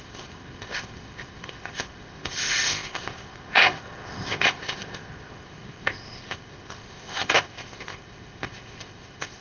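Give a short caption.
Tarot cards being handled and laid down on a wooden table.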